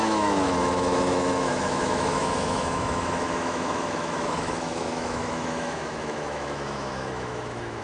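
Aprilia RS125 motorcycle engine heard from the rider's helmet with wind rush: a quick rise and fall in revs at the start, then the engine note slowly drops in pitch and gets quieter as the bike eases off the throttle.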